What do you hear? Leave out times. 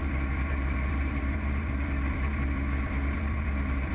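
Lowered VW Beetle autocross car's engine idling steadily, heard from inside the cab, with no revving.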